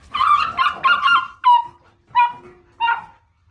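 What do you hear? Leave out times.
Small dogs yapping.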